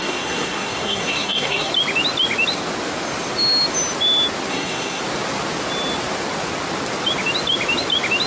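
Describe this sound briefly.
Steady rush of river water spilling over a low dam weir into rapids.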